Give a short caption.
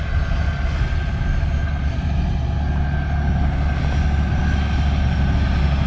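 Tractor engine running steadily.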